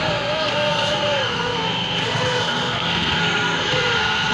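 Radio-controlled model truck's electric motor and gears running steadily, with a whine whose pitch wavers up and down with the throttle.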